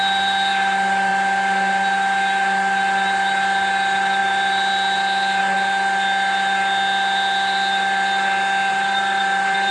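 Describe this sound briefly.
Wood router on a hand-guided copying rig running with a steady whine, its bit cutting into a pine board as the carriage is moved slowly along its linear rails.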